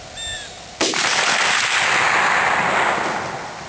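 A single shot from a Winchester 94 lever-action rifle in .30-30, about a second in, followed by a long rolling echo that dies away over about three seconds.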